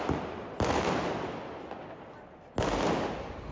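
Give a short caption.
Fireworks going off.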